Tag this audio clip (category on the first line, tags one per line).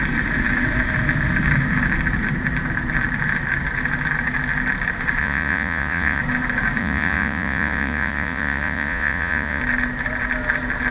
Soundscapes > Nature
Dendrophone
field-recording
natural-soundscape
nature
raspberry-pi
sound-installation
soundscape
weather-data